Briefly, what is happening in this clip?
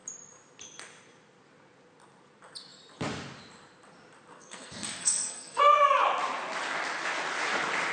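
Table tennis ball clicks in a large hall.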